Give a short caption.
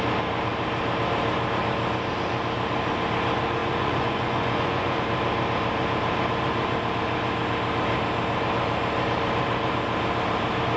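Steady ship's engine-room machinery noise: a constant loud hum with several steady tones over a broad rush. It comes from running auxiliary machinery while the main engine is stopped for piston overhaul.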